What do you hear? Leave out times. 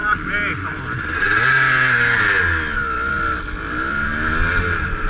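Dirt bike engine being ridden hard, its pitch climbing and falling through the revs and gear changes.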